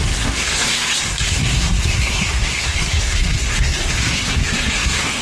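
Dirty water poured from a plastic bucket into a metal storm-drain grate: a steady splashing stream that thins to a dribble near the end.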